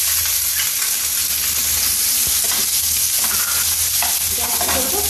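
Chopped onion sizzling in hot oil in a frying pan just after being added, with a steady hiss, while a steel spoon stirs it and clinks and scrapes against the pan several times in the second half.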